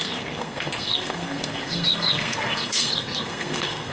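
Chicks peeping: short, high, downward-sliding peeps in little clusters, with a brief sharp rustle about three seconds in.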